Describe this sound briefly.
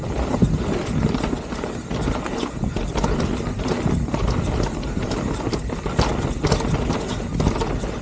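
A mountain bike descending rough trail at speed: tyres rolling and the bike rattling and knocking over rocks and roots in a steady run of clatter.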